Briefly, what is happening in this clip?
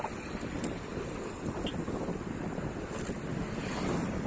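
Wind rushing and buffeting over the microphone of a camera riding on a moving bicycle, a steady noise.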